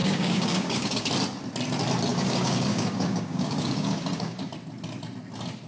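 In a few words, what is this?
car engine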